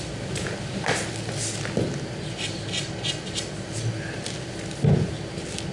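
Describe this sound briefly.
Carom billiard shot being played: a few faint clicks of cue and balls.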